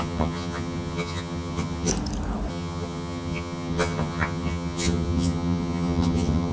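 Close-miked eating sounds: quiet chewing and mouth noises with scattered sharp clicks, and a metal spoon dipped in a bowl of lentil soup and raised to the mouth.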